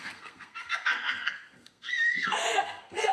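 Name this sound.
laughter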